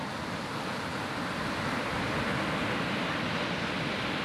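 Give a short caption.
Sea surf washing onto a sandy beach.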